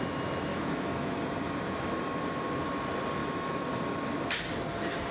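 New York City subway car in motion, heard from inside: a steady rumble and rush of the train running, with a thin steady whine over it. A short sharp clack comes about four seconds in.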